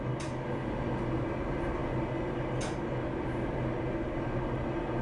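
Passenger train running at speed, heard from inside the carriage: a steady rumble of wheels on rails with a low hum underneath. A short sharp click comes about half a second in and again near three seconds.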